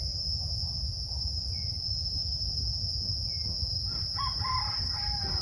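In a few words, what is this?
rooster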